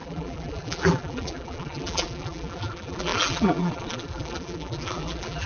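Spatula and plate clicking and scraping as icing is spread over a cake: one sharp click about a second in, a lighter click a second later, and a short scrape near three and a half seconds in.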